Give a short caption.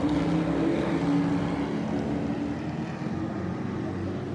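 Super truck race engines running at racing speed around the oval.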